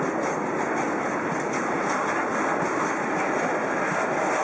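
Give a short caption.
Freight wagons of a long goods train rolling past at speed: a steady rumble and clatter of steel wheels on the rails, with repeated knocks as the wheel sets run over rail joints.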